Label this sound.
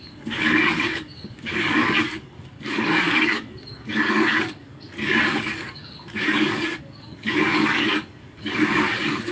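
hand milking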